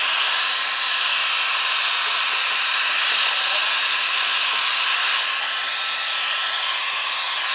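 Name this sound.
heat gun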